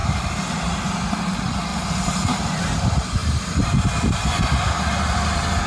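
Wind buffeting the microphone in irregular low thumps, strongest about halfway through and near the end, over a steady hiss of outdoor background noise.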